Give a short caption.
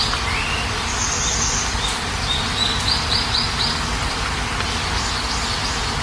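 Steady rain hiss with birds calling over it.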